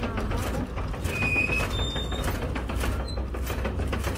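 Fodder chaff cutter (toka) running with a steady low hum and repeated short clicks as green fodder is fed into its blades.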